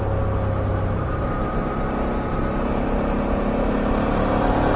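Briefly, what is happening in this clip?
Suzuki V-Strom 650XT's 645 cc V-twin engine running under way, its note rising slowly.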